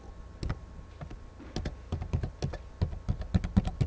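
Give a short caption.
Keystrokes on a computer keyboard.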